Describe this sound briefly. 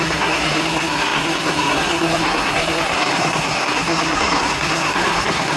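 Lagun milling machine's table power feed running at full rapid traverse.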